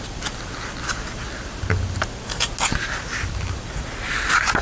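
Pages of a thick printed catalog being handled and turned: a string of short, crisp paper rustles and clicks, busiest about two to three seconds in and again near the end.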